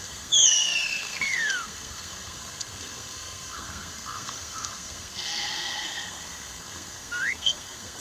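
Sheepdog handler's whistle commands: one loud whistle sliding steeply down in pitch about half a second in, and a short rising whistle near the end. A brief harsh call sounds once midway.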